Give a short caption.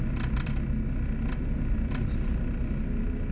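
Electric commuter train running, heard from inside the passenger car.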